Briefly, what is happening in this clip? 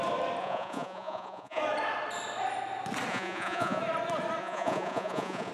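Basketball game in a gymnasium: the ball bouncing on the hardwood court, sneakers squeaking, and several players' voices calling out over the play.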